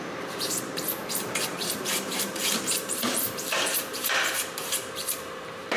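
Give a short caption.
Handling noises at a workbench as a phone is turned over and set aside: a quick run of small clicks and taps, a few sharper knocks, and two louder rubbing swishes, over a faint steady hum.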